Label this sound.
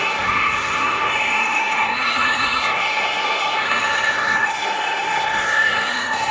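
siren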